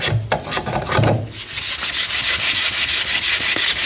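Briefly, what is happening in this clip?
A hand tool worked back and forth over a wooden stick that is being shaped into a shovel handle. There are a few uneven scraping strokes first.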